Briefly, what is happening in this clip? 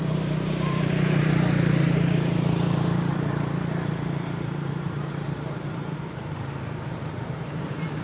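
Road traffic.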